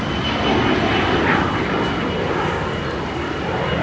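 EMD SD40-2 diesel-electric locomotives idling: a steady low rumble from their two-stroke V16 diesel engines.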